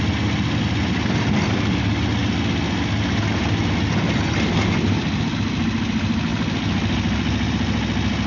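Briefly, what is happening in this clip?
Steady engine hum and road noise of a motor vehicle driving at speed, heard from on board.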